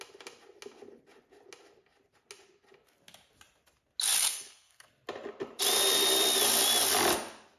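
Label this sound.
electric wrench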